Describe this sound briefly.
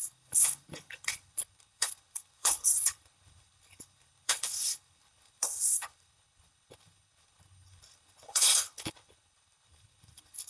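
Steel spatula and wire skimmer scraping and clinking against a stainless-steel kadhai as pieces of mathri are turned and lifted out of the frying oil. The knocks come irregularly.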